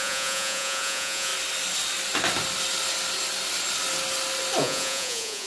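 Silvercrest SHAZ 22.2 C3 cordless stick vacuum running with its floor-head brush roll spinning free in the air, a steady whine over the suction noise, with two brief knocks. Near the end the whine falls in pitch and the noise dies away as the motor is switched off and spins down.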